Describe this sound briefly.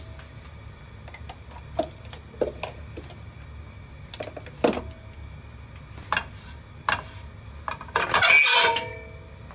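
A nonstick frying pan and utensils being handled.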